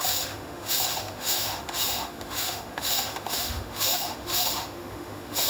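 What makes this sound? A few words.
coffee distributor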